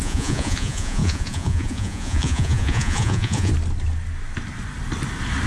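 Wind rumbling on the microphone, with scattered short clicks and ticks, as a bass is reeled in and lifted aboard a boat.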